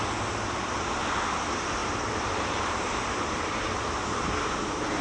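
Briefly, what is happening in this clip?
Steady distant road traffic noise.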